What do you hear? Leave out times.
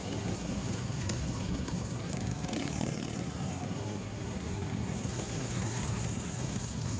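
Several big V-twin cruiser and touring motorcycles riding past close by in a slow procession, their engines making a continuous deep rumble as one bike follows another.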